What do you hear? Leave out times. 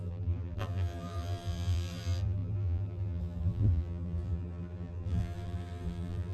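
Cup vending machine's motorised delivery door.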